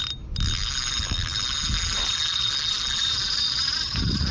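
Fishing reel being cranked to reel in line, a steady mechanical whir that drops out briefly about half a second in.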